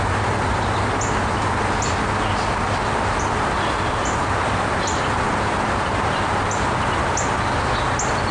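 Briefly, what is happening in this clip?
Outdoor ambience.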